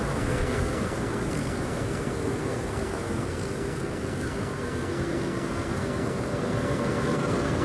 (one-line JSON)
{"title": "Mimet, France - Le vent", "date": "2017-05-07 09:29:00", "description": "Le vent à travers un pylone THT\nWind through a THT pylon", "latitude": "43.40", "longitude": "5.49", "altitude": "495", "timezone": "Europe/Paris"}